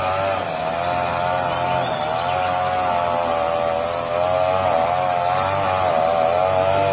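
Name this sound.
hum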